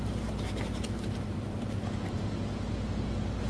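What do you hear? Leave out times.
Jars being handled in a foam packing insert: faint rubbing of jar against foam.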